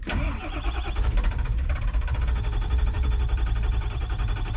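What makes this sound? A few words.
starter motor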